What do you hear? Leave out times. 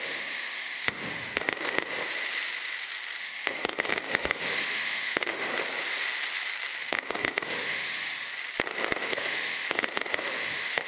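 Aerial fireworks display: shells bursting overhead with sharp bangs over a dense, continuous crackling.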